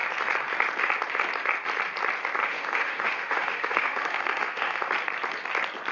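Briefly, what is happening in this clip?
An audience applauding.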